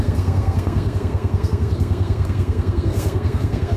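A small engine running steadily at idle, with a fast, even low pulse.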